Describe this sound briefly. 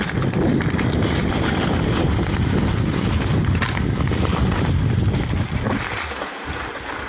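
Wind rushing over the microphone as a mountain bike rides downhill.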